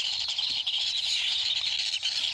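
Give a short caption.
White-throated kingfisher nestlings begging: a loud, continuous, fast-ticking buzz from the brood.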